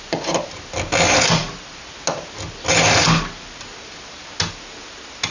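Round chainsaw file rasping across a cutter tooth of the chain in two push strokes about a second and a half apart, sharpening the tooth. A few light metallic clicks follow.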